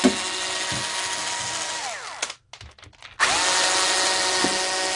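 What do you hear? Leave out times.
Power drill-driver backing out the screws of a power supply's metal casing.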